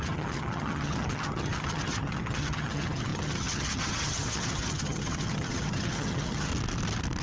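A brief burst of hiss, then steady wind buffeting on the microphone over the road noise of a vehicle driving at highway speed.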